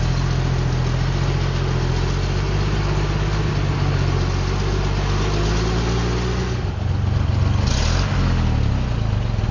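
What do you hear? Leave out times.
Old ZIL truck's engine running under load as the truck drives, its pitch rising and falling with the throttle.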